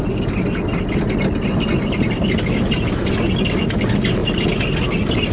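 Hagedorn Wisent potato harvester at work, its rod-link sieve chains and separating webs clattering steadily, with the towing tractor's diesel engine running underneath.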